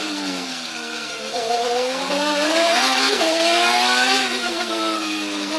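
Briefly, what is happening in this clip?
Onboard IndyCar twin-turbo V6, its sound pitched up to imitate a 20,000 rpm rev limit, accelerating hard up through the gears, the pitch climbing and dropping back at each upshift.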